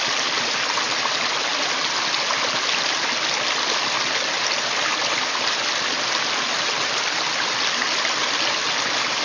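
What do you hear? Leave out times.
Mountain stream rushing and splashing over rocks in small cascades: a steady, even rush of water.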